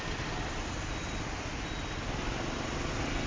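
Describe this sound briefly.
City street traffic heard from a moving motorbike: a steady rumble of engines and road noise from motorbikes and cars around it.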